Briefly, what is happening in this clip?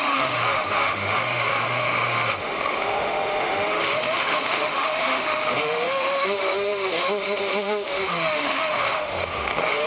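Yamaha YZ125 two-stroke dirt bike engine being ridden. The revs climb and fall again and again with the throttle, dropping right down to a low idle a few times.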